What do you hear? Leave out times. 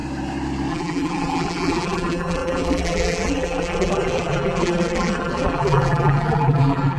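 A truck engine running steadily as the truck drives slowly, spraying the road surface.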